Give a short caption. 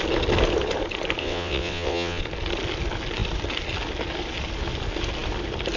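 Gravel-bike tyres rolling and crunching over a loose gravel and dirt track, with many small rattles and knocks from stones and the bike.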